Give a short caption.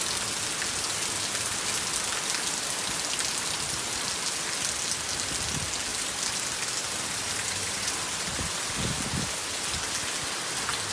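Heavy rain pouring steadily onto an asphalt parking lot, an even hiss of splashing drops, with a couple of brief low bumps along the way.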